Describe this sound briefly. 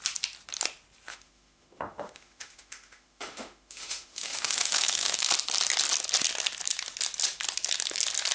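Soap wrappers crinkling and tearing as bars of soap are unwrapped by hand.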